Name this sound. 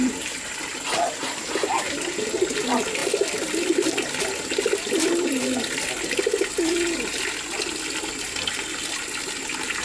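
water tap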